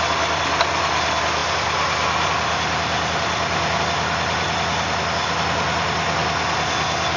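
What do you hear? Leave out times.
Ford 292 Y-block V8 idling steadily.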